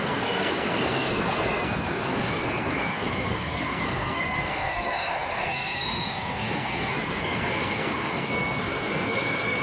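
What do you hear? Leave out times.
Boeing 727's Pratt & Whitney JT8D turbofan engine running on the ground: a loud, steady jet rush with a whine on top.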